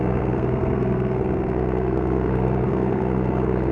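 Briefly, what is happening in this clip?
A 2002 Dodge Ram's 5.9-litre Cummins 24-valve inline-six turbodiesel, heard loud through its 5-inch exhaust and 8-inch stack while towing a trailer. It pulls hard under heavy throttle, its pitch climbing slightly.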